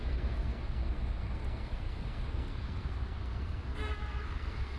Ludwigsvorstadt-Isarvorstadt, 慕尼黑德國 - Soundwalk
From the beginning the crossroads, Then towards the station, Walking in the station platform, Direction to the station hall, Traffic Sound, Voice traffic lights